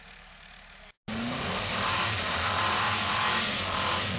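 An off-road SUV's engine revving hard under load as its wheels spin and churn through deep snow; it starts abruptly about a second in after a brief dropout, is loudest in the middle and eases off near the end. Before the dropout, a quieter low engine sound.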